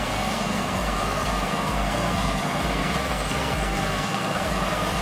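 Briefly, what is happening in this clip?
Farm tractor's diesel engine running steadily while its front loader handles straw bales.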